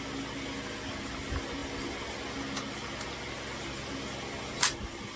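Steady low background hum with a faint low tone, and a single sharp click about four and a half seconds in as the rifle is handled; no shots are fired.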